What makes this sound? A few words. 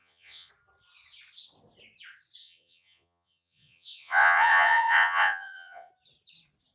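rooster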